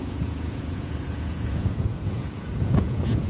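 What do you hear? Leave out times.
Highway traffic heard from a moving motorbike.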